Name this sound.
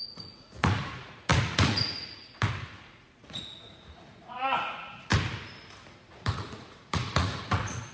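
basketball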